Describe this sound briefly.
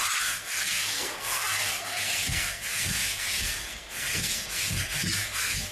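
Rhythmic back-and-forth rubbing or scraping: about a dozen dry, scratchy strokes, each with a soft low thud.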